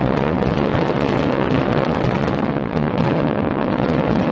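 Fireworks display in a dense barrage: many bangs in quick succession, overlapping into one continuous rumble.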